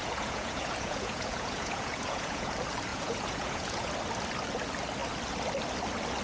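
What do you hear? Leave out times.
Steady rush of flowing water.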